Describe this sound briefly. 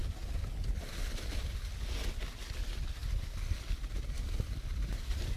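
Mountain bike riding fast down a dirt singletrack, heard from a camera on the rider: heavy wind rumble on the microphone over the steady noise of tyres rolling through leaf-covered dirt, with frequent knocks and rattles as the bike jolts over bumps.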